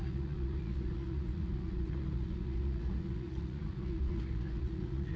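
Cabin of an Airbus A320-232 taxiing at low thrust, heard from inside: a steady engine and cabin hum with one constant tone over a low rumble, and a couple of soft bumps from the wheels on the taxiway.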